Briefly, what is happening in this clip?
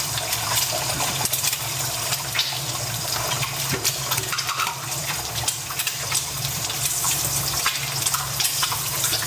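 An egg frying in hot cooking oil in a frying pan.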